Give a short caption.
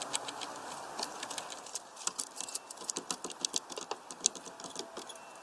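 Great tit pecking and tapping at seed in a bird feeder.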